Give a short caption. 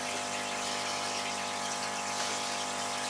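Aquarium pump running with a steady hum of several tones over a faint rush of water.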